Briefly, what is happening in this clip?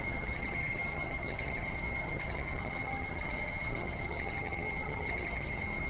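Room tone with a steady high-pitched electrical whine and a constant low hum.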